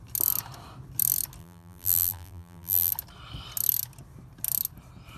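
Socket ratchet clicking in about seven short bursts, a little under a second apart: the ratchet's strokes backing out a tight spark plug that would not turn by hand.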